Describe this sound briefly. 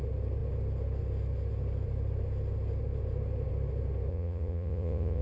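Piston engine of a Robin light aircraft at low taxi power, heard inside the cabin as a steady low drone.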